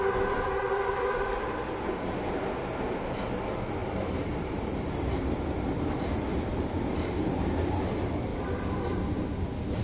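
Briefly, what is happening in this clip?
Kita-Osaka Kyuko 9000 series subway train running, heard from inside the car: a steady rumble with rail noise.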